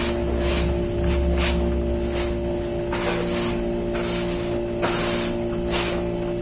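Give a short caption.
Hands kneading crumbly dough in a plastic bowl.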